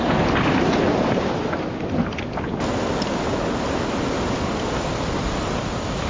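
Surf breaking and washing over a cobble beach, with steady wind buffeting the microphone.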